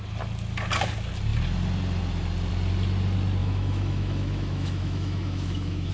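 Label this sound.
vehicle engine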